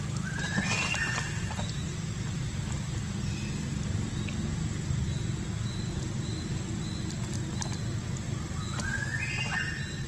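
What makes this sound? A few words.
animal call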